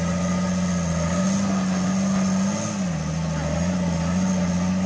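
Toyota Land Cruiser engine held at steady revs, rising and dipping slightly a few times, while the truck sits stuck on a rock step and does not climb it.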